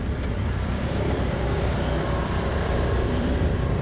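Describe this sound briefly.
Polaris Sportsman 1000 ATV engine running under way, its pitch rising and falling several times as the throttle opens and closes.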